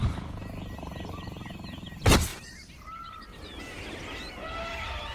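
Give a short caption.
Animal calls.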